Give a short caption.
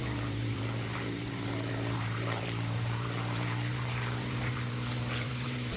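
Spitfire piston aero-engine droning in a flyby.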